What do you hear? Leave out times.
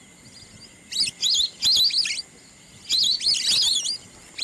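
Whistling ducks (belibis) calling.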